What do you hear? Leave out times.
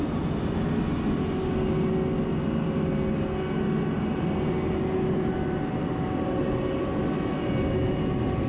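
John Deere combine running in a soybean field: a steady engine drone with the rumble of the threshing machinery and several steady whining tones from the header and feeder-house drives.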